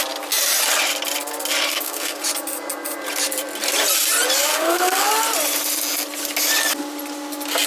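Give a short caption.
Aerosol can of silicone spray lubricant hissing in repeated short bursts onto garage door rollers and hinges, with small clicks and knocks from handling in between.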